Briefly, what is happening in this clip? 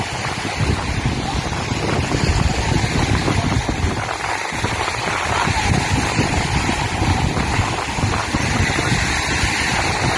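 Wind buffeting the microphone over a steady, dense rumble.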